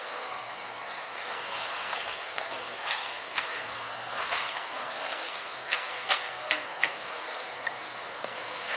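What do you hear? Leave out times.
Insects chirring steadily in one high, unbroken tone, with scattered rustles and snaps of leafy stems being pulled up and handled.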